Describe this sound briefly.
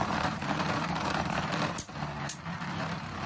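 Two Beyblade Burst spinning tops whirring against each other in a plastic stadium just after launch.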